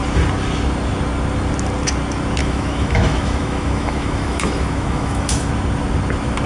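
Small clicks and ticks of a plastic oil bottle's cap and nozzle being handled and opened, with a dull knock about three seconds in, over a steady low hum.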